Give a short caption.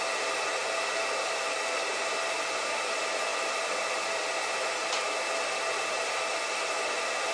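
Steady fan-like whir and hiss with several constant whining tones from a handheld fiber laser marking system running while it engraves an image into a black-coated plate, with a few faint ticks.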